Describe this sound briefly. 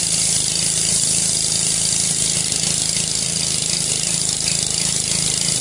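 Honda GC160 single-cylinder engine on a pressure washer running steadily right after a cold start, having not been run in a long time, with a steady high hiss over it.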